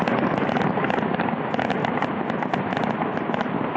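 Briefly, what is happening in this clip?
Aerial fireworks bursting in quick succession.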